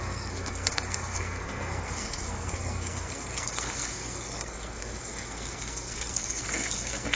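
Water gushing and splashing out of a tipped plastic gallon jug onto wooden deck boards, running steadily.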